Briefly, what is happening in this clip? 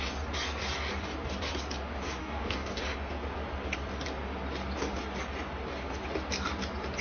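Close-miked chewing and eating: wet mouth clicks and soft crunches, with the occasional tap of chopsticks, over a steady low hum.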